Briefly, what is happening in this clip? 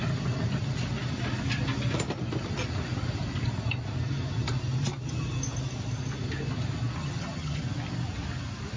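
A steady low machine hum runs under clinks of metal and glass.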